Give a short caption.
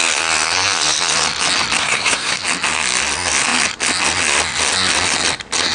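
A few light clicks as the pick and tension wrench are set.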